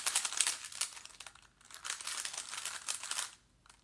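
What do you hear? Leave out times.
A 3x3 Rubik's Cube turned by hand, its plastic layers clicking and clacking in quick runs of turns.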